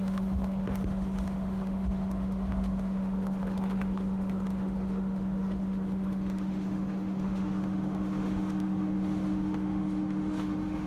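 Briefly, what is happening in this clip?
Small stream of water rushing and splashing between boulders, with a steady low hum underneath.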